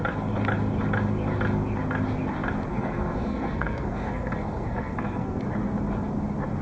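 Air compressor converted to a Stirling engine, its ringless pistons and flywheel turning over freely, with a soft tick about twice a second that slowly spaces out as it coasts.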